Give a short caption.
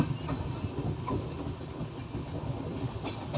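Express passenger train running at speed, heard from an open coach doorway: a steady rumble of the wheels with clickety-clack over the rail joints.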